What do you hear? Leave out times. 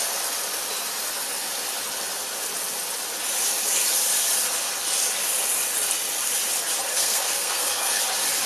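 Rice noodles, tofu and prawns sizzling in a hot non-stick pan as they are stir-fried with chopsticks.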